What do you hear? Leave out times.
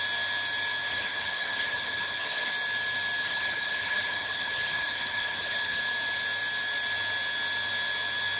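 Serap Wash 2000 milk tank wash system running steadily as it fills with water: a constant whine with a hiss.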